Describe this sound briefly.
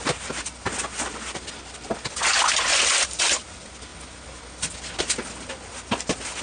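Household cleaning noises: scattered knocks, clicks and bumps of objects being handled and moved.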